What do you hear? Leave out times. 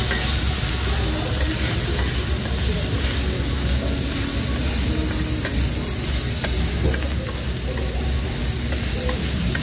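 Pork belly and beef sizzling on a hot flat barbecue griddle.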